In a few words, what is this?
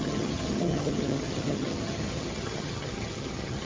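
storm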